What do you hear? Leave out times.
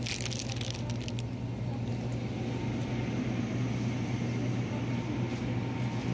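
Steady low hum of shop refrigerators.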